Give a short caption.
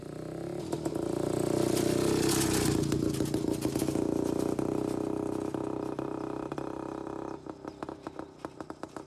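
DKW NZ 350-1 motorcycle's single-cylinder two-stroke engine riding past on a dirt track, its exhaust beats plainly separate.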